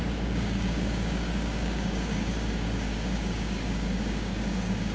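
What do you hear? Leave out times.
Car engine and road noise heard from inside the cabin while driving: a steady low hum.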